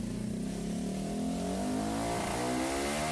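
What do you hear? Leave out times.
Honda Dax-style minibike's single-cylinder engine revving up under load on a chassis dyno during a power run, its pitch climbing steadily as the rear wheel drives the roller.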